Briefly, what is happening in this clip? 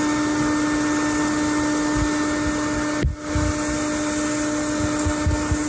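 Quantum X vacuum cleaner running at full suction through its hose attachment: a steady motor whine over rushing air.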